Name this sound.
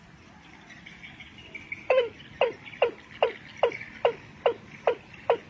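bird call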